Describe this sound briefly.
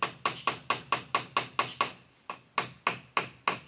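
Hand hammer striking bamboo roof poles and the hut's wooden frame as the bamboo roof is fixed in place. A few scattered blows come first.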